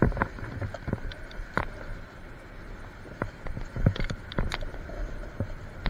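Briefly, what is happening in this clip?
Skis sliding and scraping over groomed snow, with irregular clicks and scrapes as the edges chatter, over a steady low rumble.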